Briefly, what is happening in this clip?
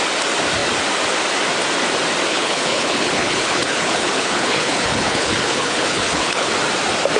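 Steady rushing of a shallow flowing stream.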